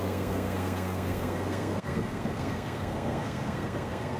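Interior sound of a 1977 C3 Corvette under way with its roof panels off: a steady low drone from its V8 engine under a constant rush of wind and road noise. About halfway through the sound changes abruptly, and the rushing wind noise takes over.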